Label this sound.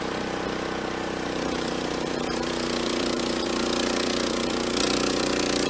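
sawmill engine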